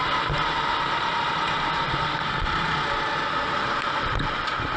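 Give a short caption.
Go-kart engine running on track, its pitch rising and falling with the kart's speed through the corners, heard from onboard.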